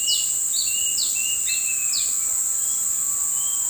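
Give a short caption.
Tropical forest ambience: a steady, high-pitched insect drone under a songbird singing long runs of quick high notes mixed with lower falling slurs, in two bouts with a pause between them.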